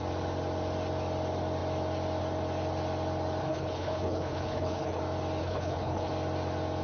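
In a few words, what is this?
air compressor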